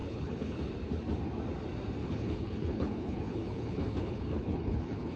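E233 series 5000 electric train running past as it pulls out of the station: a steady rumble of wheels on rail and running gear, with a few faint clacks.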